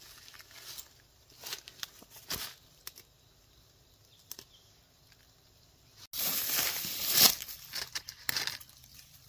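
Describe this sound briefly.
Irregular rustling, crackling and tearing of leaves and plant stems handled by hand, in short bursts.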